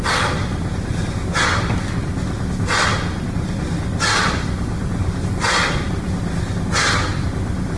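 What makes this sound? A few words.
breathing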